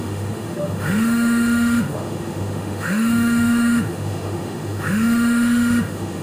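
Mobile phone ringing on vibrate: its vibration motor buzzes in pulses of about a second, each starting with a quick rise, roughly every two seconds.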